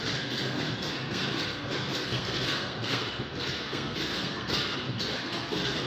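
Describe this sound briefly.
Steady loud din of a huge street crowd, a dense wash of noise with no single voice or instrument standing out.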